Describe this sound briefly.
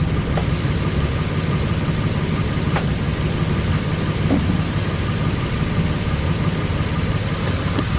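Nissan 4.0 V6 (VQ40DE) idling steadily as it warms up, freshly fitted with new timing chains and tensioners and really quiet, with no tensioner whine.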